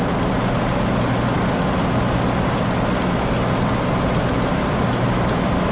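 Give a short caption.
Steady low hum with an even hiss of background noise, with a few faint ticks.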